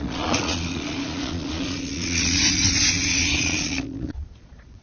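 Aerosol spray can hissing as it sprays paint onto a vinyl seat cushion. The spray grows louder partway through and cuts off suddenly about four seconds in.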